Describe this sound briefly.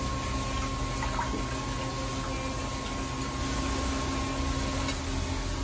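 Steady wash of running water with a low steady hum underneath.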